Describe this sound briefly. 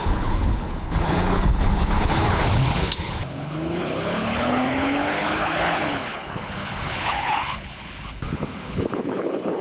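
Ford Police Interceptor Sedan being driven hard through a tight cone course. The engine revs up and falls back again and again over steady tyre noise as the car accelerates and brakes between turns.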